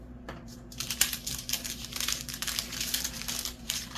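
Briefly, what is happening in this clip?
Small plastic bags of diamond painting drills crinkling as they are handled and arranged, in two bouts of rustling with a click just before the first.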